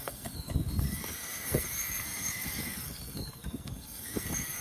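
Miniature live-steam LNER V3 tank locomotive running, with a thin, high whistling squeal over its uneven low running noise; the squeal's pitch dips and recovers twice. It is a funny noise that the owner believes comes from steam leaking at the joint on the steam pipe going onto the top of the cylinder block.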